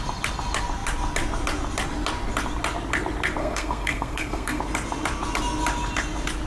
Chestnut Cottage - God bless our front line workers
Even out in the styx the birds, the tractors, the distant villagers and our neighbours say thank you to our front line workers
England, United Kingdom, April 2020